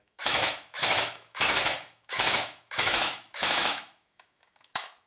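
Tokyo Marui SIG 552 airsoft electric gun running on an 8.4-volt battery, firing six short full-auto bursts of about half a second each at an even pace, followed by a few light mechanical clicks near the end.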